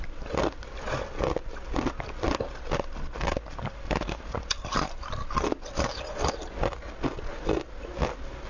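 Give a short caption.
Hard clear ice being crunched and chewed in the mouth: a dense, unbroken run of sharp cracking crunches.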